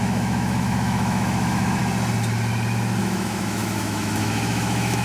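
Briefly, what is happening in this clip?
Rock crawler buggy's engine running under load as it crawls up a steep rock ledge, its pitch rising and falling with the throttle.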